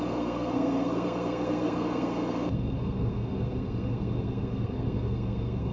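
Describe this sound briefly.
Steady hum of a parked car idling, heard from inside the cabin.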